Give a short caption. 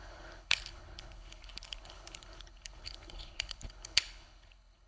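Metal climbing hardware, carabiners and a rappel device, clinking and clicking as it is handled at a climbing harness.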